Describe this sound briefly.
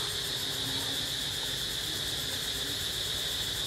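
Steady, high-pitched chorus of insects buzzing without a break, with a few faint scattered clicks.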